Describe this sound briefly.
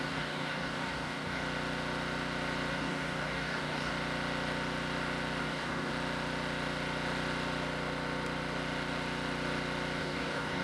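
Honda EG1400X portable generator's small four-stroke engine running steadily under a light electrical load, at an even speed and level throughout.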